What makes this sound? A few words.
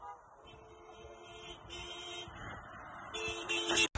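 horn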